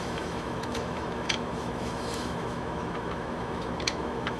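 Scattered small clicks and ticks of a tiny screw being handled and turned by hand into the plastic housing of a C5 Corvette climate control unit, over a faint steady hum. The sharpest click comes a little under one and a half seconds in.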